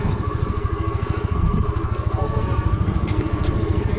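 Motorcycle engine running steadily at low revs, with a fast, even pulse. A couple of light clicks come about three seconds in.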